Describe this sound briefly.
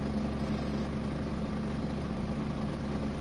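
A steady machine hum with a few constant tones, unchanging throughout.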